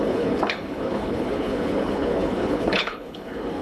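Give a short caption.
Hand-swung fly press pressing a red-hot steel bar held in tongs.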